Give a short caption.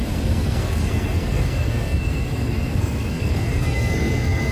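A train going by: a steady heavy rumble, with a few faint thin high squeals now and then.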